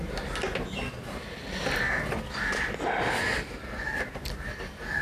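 Light clicks and taps of wires and connectors being handled and fitted into a UPS, with several short, harsh bird calls in the background from about one and a half seconds in.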